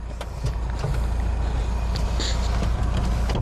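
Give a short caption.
Toyota Hilux pickup driving over loose sand, heard from inside the cab: a steady low rumble of engine and tyres. Sharp knocks and thumps come as the cab jolts over the ruts.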